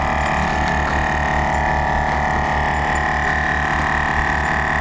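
Portable air compressor switching on and running steadily with a fast, even pulsing, inflating a pickup truck's tire back up to road pressure (about 35 psi) after airing down for the trail.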